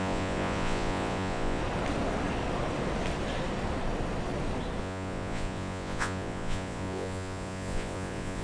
Frankfurt Airport (FRA), Frankfurt am Main, Deutschland - Airport of the Birds, Terminal 1, Hall B
During the Corona times there is not much traffic at the airport. The birds took over. Sometimes a crew crosses the hall, some passengers wait to drop their baggage, sometimes even with children. Or disabled people in wheel chairs are waiting for help, some talk to him, some noises in the background.